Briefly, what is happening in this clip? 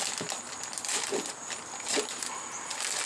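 Thin plastic parts bag crinkling and rustling in irregular spurts as it is opened and handled and parts are pulled out.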